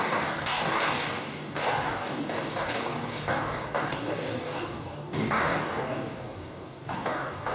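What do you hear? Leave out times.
Table tennis balls being struck by rackets and bouncing on the table in rallies: a long run of short, sharp clicks.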